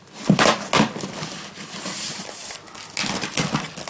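Cardboard box being handled and opened: crinkling, rustling cardboard with sharp knocks and crackles about half a second and a second in, and another burst about three seconds in.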